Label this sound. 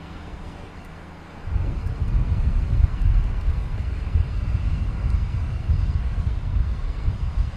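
truck engine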